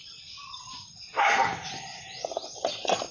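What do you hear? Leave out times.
Duck eggs being picked up by hand and set into a metal basin, clicking and knocking against the rim and each other at irregular intervals, with dry straw rustling between the knocks.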